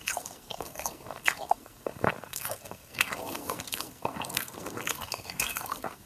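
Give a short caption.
Close-miked eating sounds: a person biting and chewing crunchy food.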